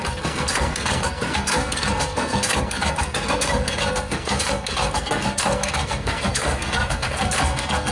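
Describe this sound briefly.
Belt-driven mechanical power presses running steadily while stamping and drawing sheet-metal lamp-holder screw shells: a fast, continuous clatter of press strokes over a steady machine hum.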